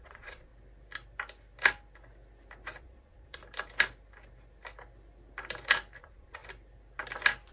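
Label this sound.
collet nut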